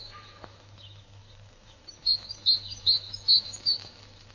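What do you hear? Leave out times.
Small songbird chirping in short high notes.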